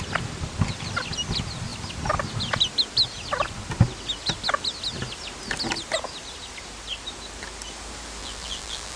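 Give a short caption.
German bush chickens, a bantam breed, clucking softly, with many short high peeps and chirps coming in quick clusters.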